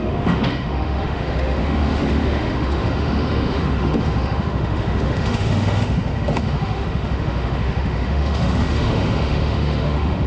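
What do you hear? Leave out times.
Go-kart engine running under a dense rushing noise.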